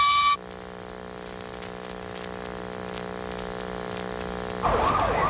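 A man's sustained high-pitched scream cuts off abruptly under half a second in. A quiet, steady low droning hum follows and slowly grows louder. About four and a half seconds in, a louder siren-like warbling tone starts, swooping about three times a second.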